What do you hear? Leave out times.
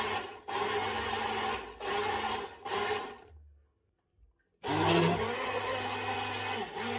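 Personal single-serve blender motor blending a thick smoothie of frozen fruit, greens and yogurt.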